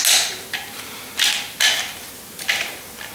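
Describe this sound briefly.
Irregular plastic clicks, knocks and light rattling of a 3D-printed toy planetary concrete mixer being handled, its drum tilted and its crank turning the plastic gears.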